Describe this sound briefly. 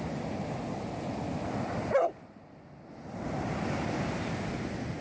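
Ocean surf breaking and washing up the beach in a steady rush.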